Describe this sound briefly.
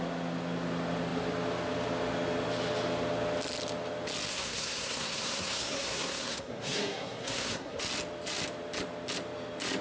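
A handheld power tool running down a 10 mm bolt.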